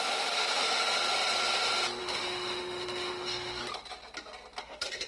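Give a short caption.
Electric espresso grinder grinding coffee beans, a loud steady whirr.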